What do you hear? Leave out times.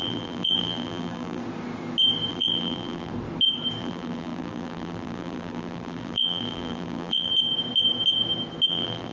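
Haas CNC control keypad beeping as keys are pressed: about twenty short high beeps, each with a click, in irregular runs of one to three, over a steady low machine hum.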